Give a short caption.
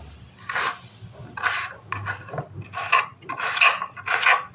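Kitchen knife chopping raw potato into small cubes on a cutting board.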